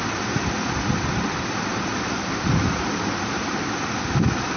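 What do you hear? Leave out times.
Steady background hiss with irregular low bumps and rumbles on the microphone, the handling noise of a hand-held phone being moved about.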